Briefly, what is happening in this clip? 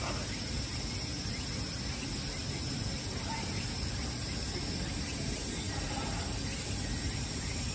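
Steady outdoor background noise: a low rumble and hiss with a faint, steady high-pitched drone. There are no distinct calls or knocks.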